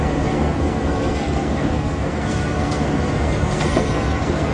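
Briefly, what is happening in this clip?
Clyde EMD bulldog-nose diesel locomotive hauling carriages slowly, its engine a steady low drone.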